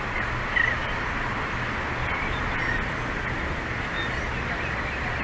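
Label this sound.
ambience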